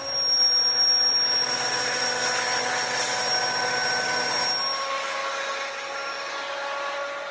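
MPI MP40PH-3C diesel locomotive howling as it approaches: a steady chord of several held tones with a high whine above it. The sound cuts abruptly twice as the takes change.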